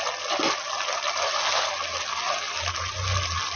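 Potato curry boiling hard in an uncovered pot, a steady bubbling hiss, with one sharp click about half a second in.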